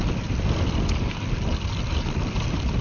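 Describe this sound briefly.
Loud, steady wind buffeting the microphone of a camera on a moving mountain bike, a dense low rumble with no break.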